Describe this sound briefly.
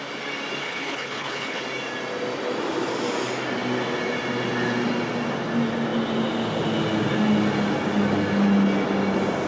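Class 390 Pendolino electric multiple unit moving slowly along the platform. Its electric traction drive gives a whine of several steady tones that shift in pitch, over wheel-on-rail noise with a few knocks.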